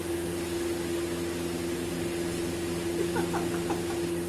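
Steady low hum with an even hiss from running machinery, likely an electric fan motor. Faint voices come in briefly about three seconds in.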